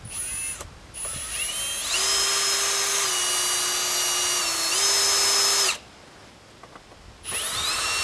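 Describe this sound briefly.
Power drill backing screws out of wooden concrete form boards: two brief spin-ups.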